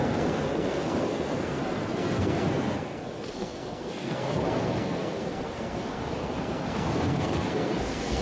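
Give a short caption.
Ocean waves and wind.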